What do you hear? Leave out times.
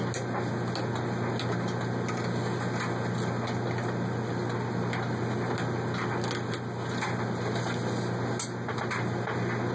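Antique 1913 White Rotary sewing machine turned by hand at its handwheel, its needle stitching through six layers of denim with a rapid, even mechanical ticking.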